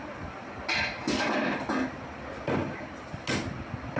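Butchers' cleavers chopping through beef ribs on wooden log chopping blocks: a string of sharp, irregular chops, roughly one every half second to second, with two blows close together near the end.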